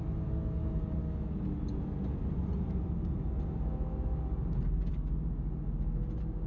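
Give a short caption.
Porsche 911 GT3 RS's 4.0-litre flat-six heard from inside the cabin on track, over heavy road and wind rumble.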